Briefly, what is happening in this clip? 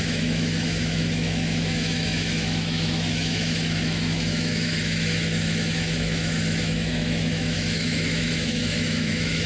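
Electric sheep-shearing machine running steadily, its motor and handpiece giving a constant hum with a hiss from the cutter.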